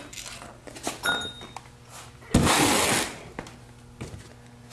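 Handling sounds of a cardboard template and lengths of steel pipe being moved on a concrete floor: a few light clicks and knocks, and a louder rustling scrape about two seconds in that lasts about a second.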